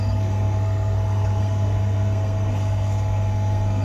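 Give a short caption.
Steady low electrical hum.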